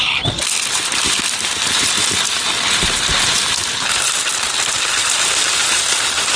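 Dry muesli pouring from a plastic bag into a ceramic bowl: a steady, dense pattering rattle of flakes and grains hitting the bowl.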